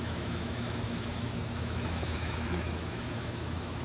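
Steady low background hiss with a faint low rumble underneath, unchanging and with no distinct event.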